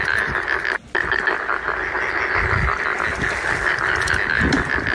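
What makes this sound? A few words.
frogs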